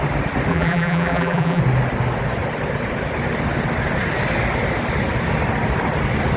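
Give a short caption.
Jet airliner engines heard from a distance as a steady rushing noise with a low hum, growing gradually louder, mixed with wind buffeting the microphone.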